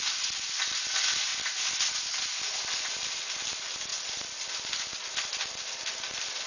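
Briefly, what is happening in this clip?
Fresh stevia and sage leaves frying in hot extra virgin olive oil in a frying pan: a steady sizzle with scattered small pops.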